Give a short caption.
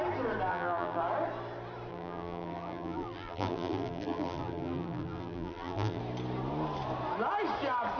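Tough-truck engine revving hard in three long bursts, its pitch climbing and dropping.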